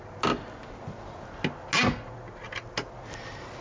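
Plywood upper cabinet door of a teardrop trailer being shut against its magnet catches and its push-button locking knob pressed in: a few sharp clicks and knocks, the loudest about two seconds in.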